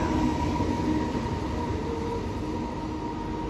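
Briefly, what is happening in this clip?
Electric passenger train running along a station platform.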